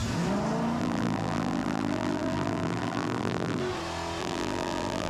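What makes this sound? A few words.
car engine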